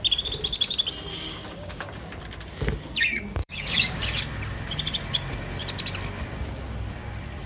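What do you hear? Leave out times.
A flock of budgerigars chirping and chattering in short, scattered bursts.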